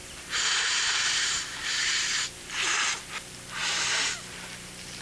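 A man taking hissing draws on a marijuana joint, four sharp pulls of breath: one long one, then three shorter ones.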